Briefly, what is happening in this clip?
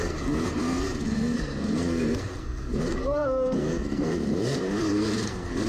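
Yamaha YZ250 two-stroke dirt bike engine under hard riding.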